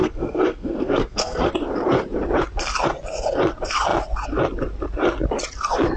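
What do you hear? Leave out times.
Close-up crunching and chewing of thin, crispy cookies: a fast, continuous run of crackly crunches with no words.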